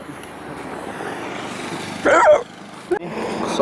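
Steady rushing noise of riding in a moving vehicle along a road, slowly growing louder. It is broken about two seconds in by a brief burst of a voice, then drops off suddenly, with a single click.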